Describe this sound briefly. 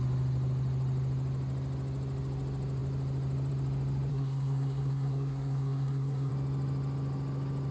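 Robinson R44 Clipper II helicopter's six-cylinder piston engine and rotor running on the ground, heard from inside the cabin.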